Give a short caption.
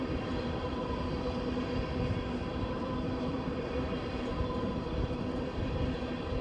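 Loaded crude oil tank cars of a freight train rolling past: a steady rumble and rattle of steel wheels on the rails.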